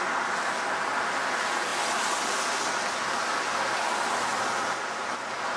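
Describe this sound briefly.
Road traffic going by close at hand: a steady rush of cars and tyres.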